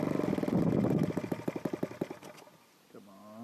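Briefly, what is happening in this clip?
Saito FA-72 four-stroke model aircraft engine, converted to spark ignition and running on gasoline, being hand-flipped.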